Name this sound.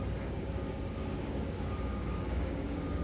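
machinery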